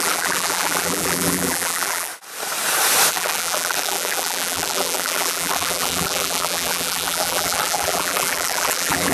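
Steady rushing hiss of outdoor movement on a ski slope, typical of wind on the microphone and skis sliding over snow. The sound drops out briefly about two and a half seconds in, then resumes.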